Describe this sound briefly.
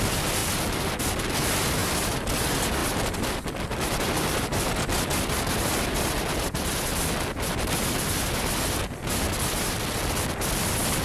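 Moving passenger train heard from an open carriage window: wind buffeting the microphone over the rush and rumble of the train running at speed.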